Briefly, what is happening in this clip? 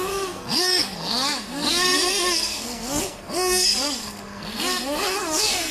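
Several radio-controlled cars' motors revving up and down in rapid, overlapping rises and falls as they race around a track, with a steady drone underneath.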